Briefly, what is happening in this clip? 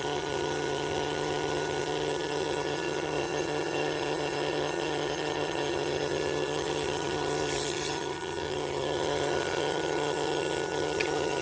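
Air compressor running steadily with a dense, even hum while it feeds an air chuck inflating a trailer tire's inner tube.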